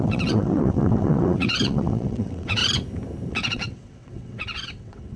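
A bird calling over and over, a short high warbling call about once a second. Under it is a low rush of wind on the microphone that dies away about four seconds in.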